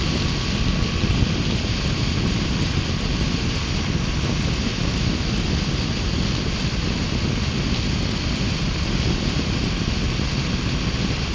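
Triumph Bonneville T120's 1200 cc parallel-twin running at a steady cruise, under a steady rush of wind and road noise.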